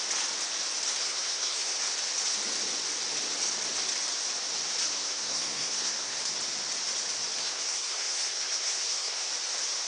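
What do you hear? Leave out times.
Heavy rain pouring steadily, a loud even hiss.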